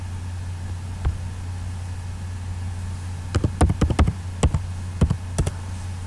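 A single click about a second in, then a quick run of about a dozen computer-keyboard keystrokes typing a password, all over a steady low hum.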